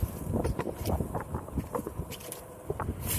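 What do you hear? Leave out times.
Onewheel electric board ridden fast over a bumpy sandy trail: dense, irregular knocking and rattling from the ride, with wind buffeting the microphone.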